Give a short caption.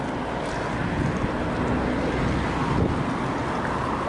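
Wind rushing over the camera's microphone: a steady noise with no speech.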